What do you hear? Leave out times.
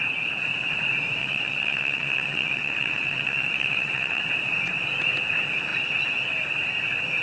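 A dense chorus of frogs calling, heard as a steady, high-pitched trilling.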